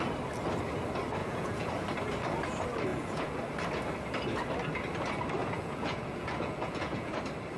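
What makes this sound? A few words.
steam train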